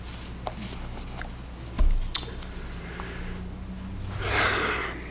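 Papers being handled at a pulpit microphone: a dull low thump about two seconds in, a few light clicks, and a short rustle near the end, over a faint steady hum.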